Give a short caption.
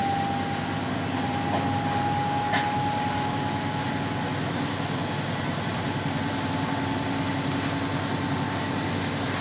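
Electric S-train heard from inside the carriage, accelerating: its traction motors give a whine that climbs steadily in pitch throughout, over the steady rumble of the wheels on the track.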